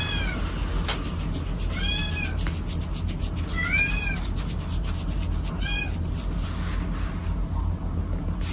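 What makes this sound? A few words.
cat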